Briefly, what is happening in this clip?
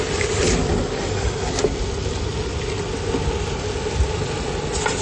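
Raw chicken pieces and sliced onions being stirred with a spatula in a hot steel pot, with a low sizzle and shuffling, and a few sharp knocks of the spatula against the pot.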